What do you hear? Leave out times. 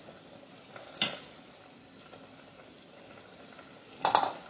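Metal fork clinking against a stainless steel pot and bowl as boiled chicken pieces are lifted out of the cooking water and dropped into the bowl.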